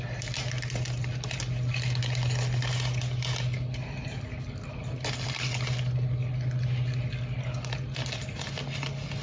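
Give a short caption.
Plastic candy packet of Reese's Pieces crinkling and tearing as it is opened and handled, in many short crackles, over a steady low hum.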